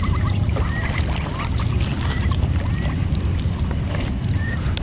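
Ducklings peeping in short, high calls scattered throughout, over a steady low rushing background noise.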